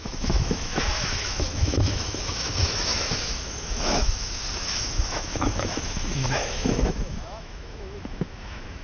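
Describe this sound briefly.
Snowboard sliding and scraping over packed snow.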